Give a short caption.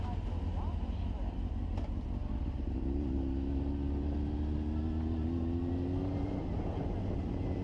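Honda CB600F Hornet inline-four motorcycle engine heard from the rider's position, dropping in pitch as the bike slows.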